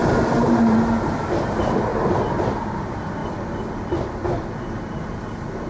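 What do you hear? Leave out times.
Irish Rail DART electric train passing through a level crossing.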